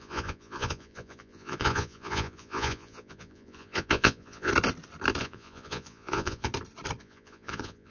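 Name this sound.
carving knife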